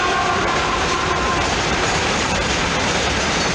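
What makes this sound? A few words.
freight train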